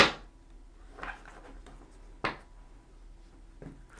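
A deck of tarot cards knocked and squared against a wooden tabletop while being cut: a sharp tap about a quarter second in, then softer taps near one second and two and a half seconds.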